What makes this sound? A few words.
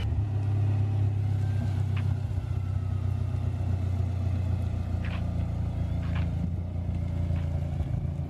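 car engine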